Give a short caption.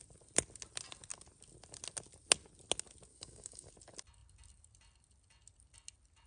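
Wood fire of pine cones and softwood lumber crackling and popping, with sharp snaps coming thick and fast over a low rumble.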